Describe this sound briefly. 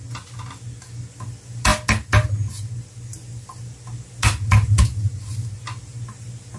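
Garlic cloves being broken off the bulb and handled with a kitchen knife on a wooden chopping board: sharp taps and knocks in small clusters of two or three, over a steady low hum.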